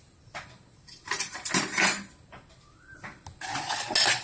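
A spoon stirring jaggery and water in a saucepan to melt it, clinking and scraping against the pan, with one sharp clink. It is quiet at first, then a few soft clatters, and the stirring starts near the end.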